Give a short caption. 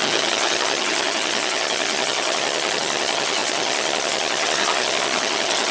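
Multi-head commercial embroidery machine: a few clicks and knocks.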